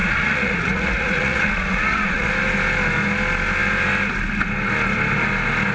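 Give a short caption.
Dirt-track modified race car's V8 engine running hard at racing speed. Its pitch rises and falls again and again as it revs up and backs off through the laps.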